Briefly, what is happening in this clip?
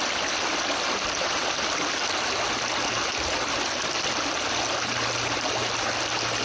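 Shallow rocky stream rushing and splashing in small rapids over stones and a fallen log, a steady, unbroken rush of water.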